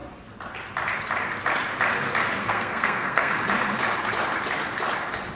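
Spectators applauding at the end of a rally. The clapping builds about half a second in and fades away near the end.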